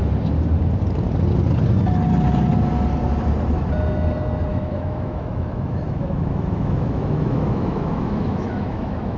Walking home we espied the most amazing building and went to check it out; very vast and boat-like it has an enormous lobby that seems to be open very late and something of a grand, sheltered thoroughfare. A speaker by one of the exits plays this rather calming yet inexplicable chiming sound, so I listened for a while enjoying the continuity of its recorded bell sounds with the ebb and flow of traffic on the road.
Marunouchi, 都道406号線, 4 February 2017, 23:00